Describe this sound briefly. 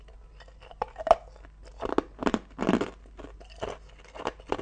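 A person biting and chewing hard ice cubes: a quick run of sharp crunches.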